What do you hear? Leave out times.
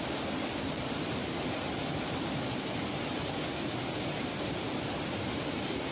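Steady rushing of flowing river water.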